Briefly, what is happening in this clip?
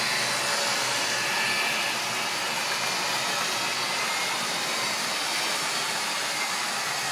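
Model railway trains running on the layout.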